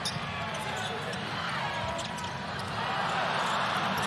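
Steady basketball arena crowd noise, with a ball dribbled on the hardwood court heard as a few faint, spaced knocks.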